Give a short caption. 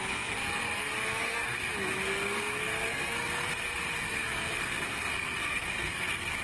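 Sport motorcycle engine under way at speed, its note rising and falling with gear changes and throttle through the corners.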